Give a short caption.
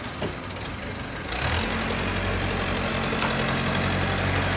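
JCB 3CX backhoe loader's diesel engine working under load.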